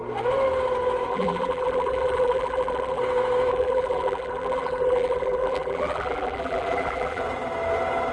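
Electric stand mixer motor starting up and running steadily, its dough hook turning through flour and liquid to start a bread dough. The whine steps up in pitch about six seconds in.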